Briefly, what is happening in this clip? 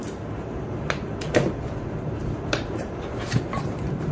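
Hands knotting two inflated latex modelling balloons together: irregular squeaks and sharp clicks of the rubber being twisted and rubbed.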